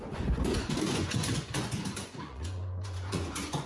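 Huskies rushing over wooden floorboards, their paws and claws clattering and scrabbling in a rapid irregular run of knocks. It is loudest in the first two seconds and comes again near the end.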